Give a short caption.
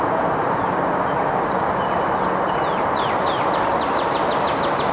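Small birds giving repeated rapid trills of ticking notes, with scattered higher chirps, over a steady background rush. No call from the crane stands out.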